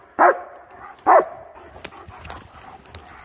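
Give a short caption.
A German shepherd barks repeatedly.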